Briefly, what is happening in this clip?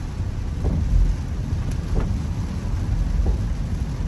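Heavy rain on a moving car with a steady low rumble of tyres on a wet road.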